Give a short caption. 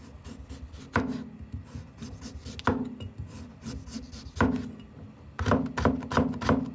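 Kitchen knife chopping through carrot and enoki mushrooms onto a wooden cutting board: a string of sharp knocks of the blade striking the board.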